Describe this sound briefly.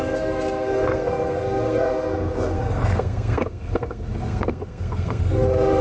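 A CSX freight locomotive's air horn sounds two long steady blasts.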